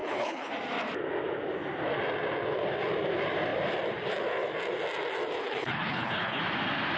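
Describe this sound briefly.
F-35B Lightning II jet engine noise.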